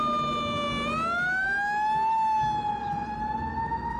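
Fire truck siren wailing: one long, loud tone that sinks slightly, rises from about a second in, then holds high and edges up.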